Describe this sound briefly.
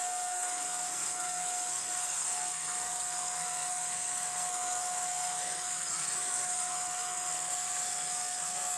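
Asian Paints TruCare handheld electric paint sprayer running continuously while spraying distemper: a steady motor whine over an airy hiss.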